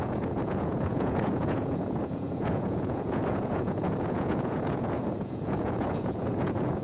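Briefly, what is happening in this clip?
An express train's passenger coach running at speed, heard from its window: a steady rumble and rush of wheels on rail, with wind buffeting the microphone.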